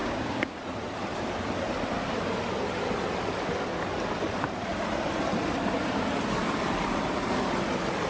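Fast-flowing stream rushing over rocks, a loud steady wash of water, with a sharp knock about half a second in.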